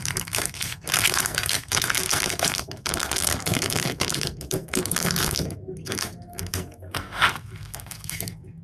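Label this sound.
plastic wrapping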